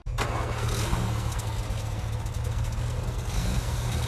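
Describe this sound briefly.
Car engine running loudly with road noise, heard from inside the cabin while driving.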